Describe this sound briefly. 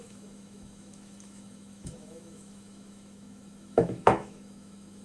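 Wooden rolling pin knocking against a wooden tabletop as it is handled and set down.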